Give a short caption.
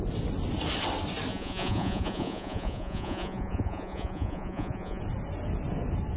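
Kobelco SK380HD excavator's diesel engine running steadily under load.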